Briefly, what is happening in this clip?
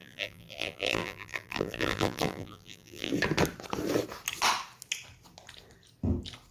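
Sweets being chewed and crunched close to the microphone, with a plastic sweet wrapper crinkling. Many short crackles and clicks.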